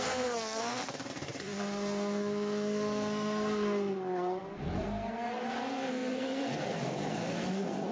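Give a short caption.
WRC Rally1 cars' turbocharged 1.6-litre four-cylinder engines at full throttle on a gravel stage. The revs climb and drop again and again through gear changes and passes, with a little whistling sound.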